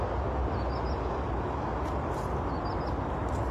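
Steady outdoor background noise with a low rumble, and a few faint, short, high bird chirps every second or two.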